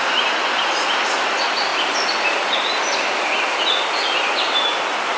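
Outdoor ambience: a steady rushing hiss with small birds chirping now and then.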